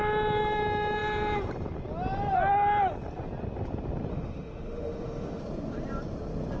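Riders' voices calling out in long held "whoo"-like cries, one steady for over a second and then a shorter swooping one, over the steady mechanical noise of a roller coaster train climbing its lift hill.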